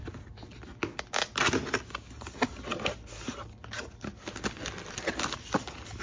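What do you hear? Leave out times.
Cardboard lens box being opened by hand: irregular rustling, scraping and tapping of the packaging and the plastic wrap inside.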